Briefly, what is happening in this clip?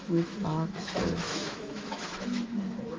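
Indistinct voices of other people talking at a distance, low-pitched and drawn out, with a few light clicks of handling.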